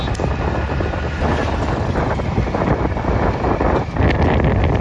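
Wind buffeting the microphone of a phone carried on a moving motorcycle, over a steady low rumble of engine and road noise.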